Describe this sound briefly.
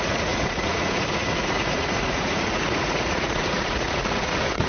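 Steady, loud din of a helicopter's engine and rotor heard from aboard the filming aircraft.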